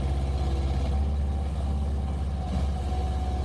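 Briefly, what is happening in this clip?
Bobcat S150 skid steer loader's diesel engine running under work.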